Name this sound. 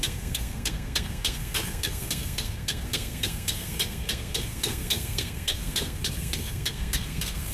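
wok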